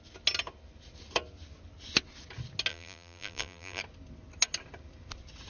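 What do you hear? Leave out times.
A steel 16 mm wrench clinking on the alternator's lower mounting bolt and bracket as the bolt is worked loose. It makes a string of irregular, sharp metal clicks.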